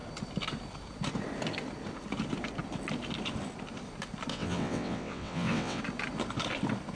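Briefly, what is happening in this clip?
Irregular crunching and clicking of boots and hands on loose volcanic scree as climbers scramble up a steep slope.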